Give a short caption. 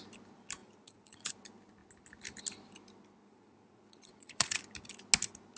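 Computer keyboard being typed on: separate key clicks in short irregular bursts with pauses between them.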